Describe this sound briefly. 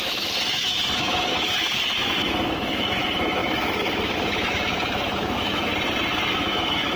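Homemade circular saw ripping a teak log lengthwise.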